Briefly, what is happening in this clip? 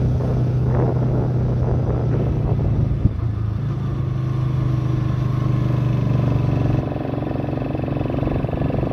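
Motorcycle engine running under way at a steady speed.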